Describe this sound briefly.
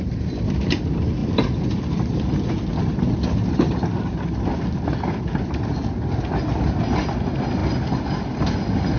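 Small garden-railway locomotive and wagon running along the track past the camera: a steady rumble of wheels on rail with occasional clicks.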